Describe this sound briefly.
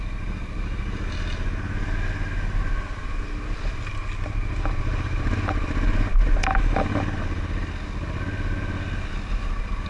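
Honda Africa Twin motorcycle engine running steadily as it is ridden along a rough dirt trail.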